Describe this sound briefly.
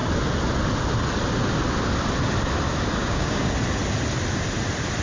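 Whitewater rapids pouring over the rock ledges of a river, heard up close: a loud, steady rush of water.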